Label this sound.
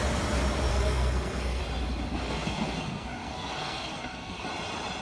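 freight train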